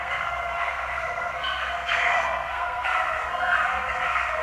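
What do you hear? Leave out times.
A pack of beagles baying in full cry on a rabbit's track, many voices overlapping into a continuous chorus. The chorus dips briefly.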